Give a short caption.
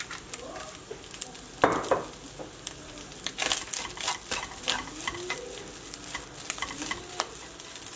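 Fried rice with egg and vegetables sizzling in a nonstick wok while a wooden spatula stirs and scrapes it, with frequent clicks of the spatula against the pan.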